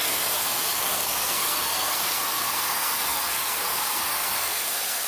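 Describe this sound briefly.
Webeauty 5-in-1 hair styler's high-speed motor blowing air through its auto-wrap curling barrel while a lock of hair is wound on it: a steady airy hiss.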